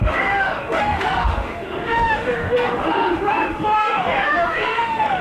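Wrestling crowd shouting and cheering, many voices overlapping, with a few dull low thuds in the first half.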